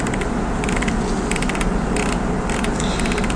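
Computer mouse scroll wheel ticking faintly in short, irregular runs of clicks.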